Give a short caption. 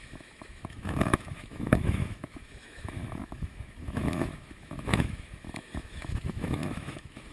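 Sea kayak paddled hard through choppy water.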